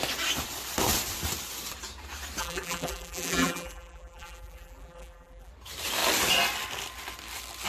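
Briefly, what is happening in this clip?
Plastic wrapping crinkling and rustling as exhaust pipes and mufflers are handled and pulled out of a cardboard box, with a few sharp knocks.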